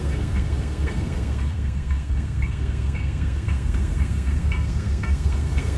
Fishing Boat with surfing boy and mum, Lamma Island